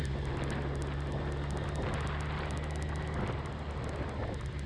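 Sport motorcycle engine running at a steady speed while riding, heard from the rider's seat, with road and wind noise over it that grows in the middle and eases near the end.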